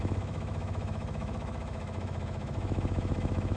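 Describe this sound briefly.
Brother multi-needle embroidery machine stitching at speed, a steady fast rattle of needle strokes with a constant motor hum.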